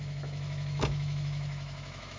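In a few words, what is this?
car engine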